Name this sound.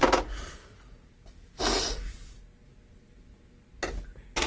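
sobbing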